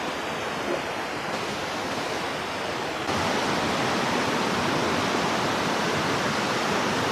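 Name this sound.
water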